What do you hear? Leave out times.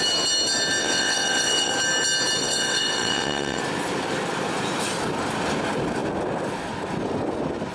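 Diesel switcher locomotive running past close by, with a high, shrill squeal from its wheels on the curved track.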